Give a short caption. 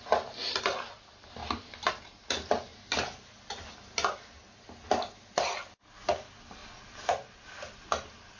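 Steel ladle scraping and clanking against a steel cooking pot as pork spare ribs are stirred and turned, in two runs of quick strokes with a pause between, over a steady hiss.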